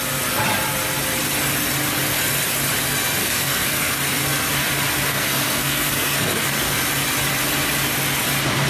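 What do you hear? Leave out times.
Sawmill band saw line with a hydraulic log carriage running: a steady loud din of saw and machinery with a low hum.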